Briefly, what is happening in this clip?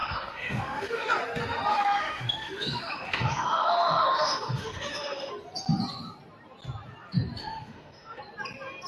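Basketball dribbled on a hardwood gym floor, a series of bounces at irregular spacing.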